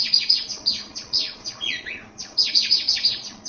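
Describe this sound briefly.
White Java sparrow singing.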